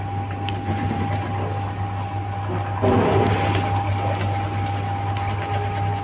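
Pencil scratching on paper as a drawing is coloured in, with a louder rustle or knock about two and a half seconds in, over a steady low hum.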